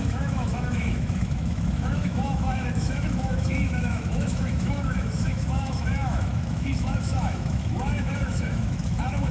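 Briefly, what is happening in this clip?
Manual-transmission drag cars' engines running, with people talking.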